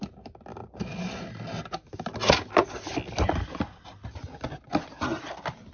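Tissue paper rustling and a cardboard gift box being handled and opened, with irregular scrapes and small knocks; the sharpest knock comes about two seconds in.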